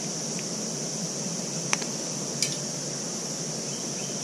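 Steady high-pitched insect buzz in the background, with two faint clicks of a hand wire stripper about two seconds in, less than a second apart.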